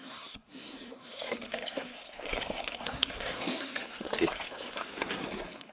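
Small hooked brown trout splashing at the surface of the loch as it is played in on a fly line, a run of irregular splashes loudest in the middle that dies away near the end.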